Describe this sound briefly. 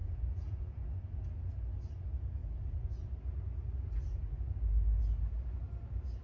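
Outdoor street ambience: a steady low rumble of traffic.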